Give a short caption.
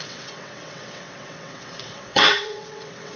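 Wire soap cutter cutting a bar off a loaf of cold process soap.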